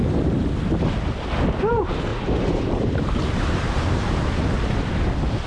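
Surf washing and breaking over shoreline rocks, with heavy wind buffeting the microphone. A brief pitched sound rises and falls about two seconds in.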